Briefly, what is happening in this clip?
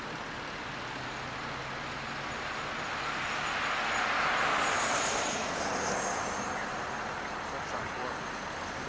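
Road traffic: a steady hum of car tyres and engines.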